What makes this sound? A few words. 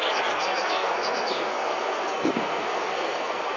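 bird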